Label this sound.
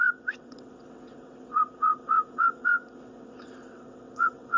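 whistling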